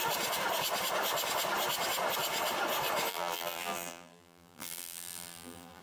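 VW 2.5 TDI five-cylinder diesel turning over on its starter for a compression test: a hissing, rhythmic chuffing several times a second that stops about four seconds in, followed by a sharp click.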